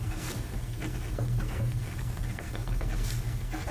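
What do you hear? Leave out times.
Medium steel nib of a Schon DSGN Pocket Six fountain pen scratching across paper while a sentence is written, in short irregular strokes over a steady low hum.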